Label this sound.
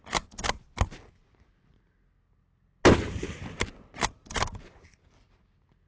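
rifle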